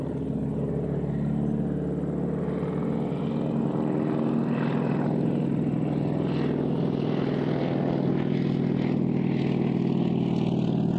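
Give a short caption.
CAC Ceres agricultural plane's Pratt & Whitney R-1340 radial engine and propeller droning steadily in a low flypast.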